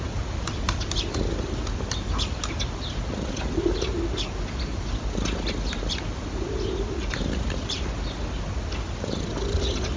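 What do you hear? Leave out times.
Domestic cat purring steadily close to the microphone.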